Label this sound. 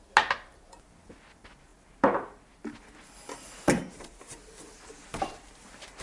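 knocks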